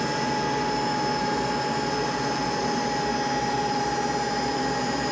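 Monarch 10EE lathe spindle and belt drive running steadily at high speed while warming up. It gives an even mechanical hum with a clear steady whine, running smooth.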